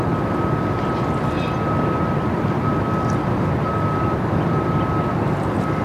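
Steady low rumble of a large cruise ship's engines and machinery heard across the water, with a thin, steady high whine over it and a few faint clicks.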